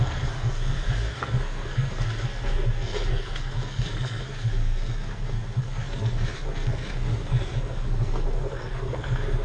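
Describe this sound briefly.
Off-road vehicle driving slowly on a dirt trail: a steady low engine and drivetrain drone with the rumble and crackle of big knobby tyres rolling over dirt and stones, picked up by a camera mounted right beside the front tyre.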